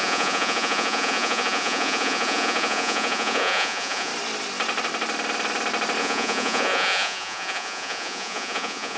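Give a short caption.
Small minibike engine running steadily, revved in short blips of the throttle.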